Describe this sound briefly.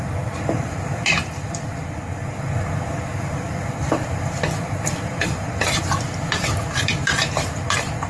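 Wooden spatula stirring beef stew in a nonstick pot, knocking and scraping against the pot in scattered clicks and knocks.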